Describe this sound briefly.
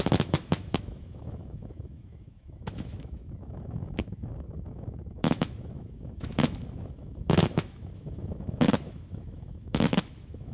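Fireworks display going off.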